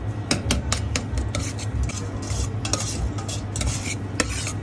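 A metal spoon stirring chopped raw beef with oil and shallots in a stainless steel mixing bowl, clinking and scraping against the bowl in quick, irregular taps.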